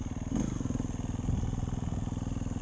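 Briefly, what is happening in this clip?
Dirt bike engine running at low speed, its pitch rising and falling with the throttle several times.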